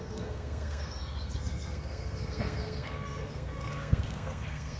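Small birds chirping in quick runs of falling high notes over a steady low background rumble, with one sharp click a little past the middle.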